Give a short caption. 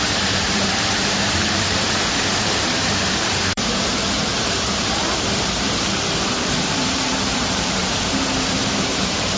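Waterfall splashing down a rock face into a pond.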